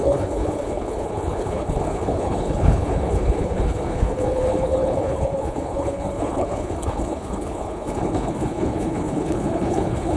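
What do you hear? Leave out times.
Passenger train running out of sight, a steady rumble with a whine that rises, falls back and rises again several times as it gathers speed.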